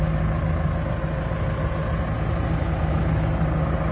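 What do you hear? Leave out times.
Tracked hydraulic excavator's diesel engine running steadily at close range, a low even hum with no strikes or revving.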